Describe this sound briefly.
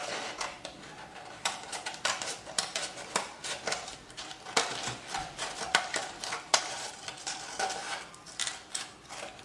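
Scissors snipping through stiff chart paper around the rim of a paper cone.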